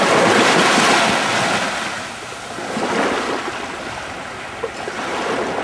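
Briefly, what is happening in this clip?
Small waves washing up on a sandy beach.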